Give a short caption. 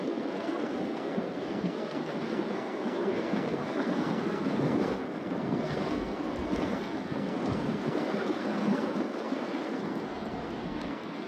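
Water of a small, shallow rapid rushing steadily over rocks, with a few faint knocks along the way.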